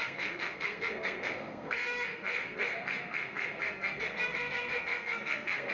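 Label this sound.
duck call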